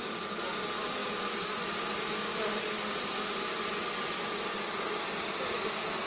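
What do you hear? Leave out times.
Honeybees buzzing steadily as they fan their wings with Nasonov glands exposed, spreading the orientation scent that calls other bees to the nest entrance.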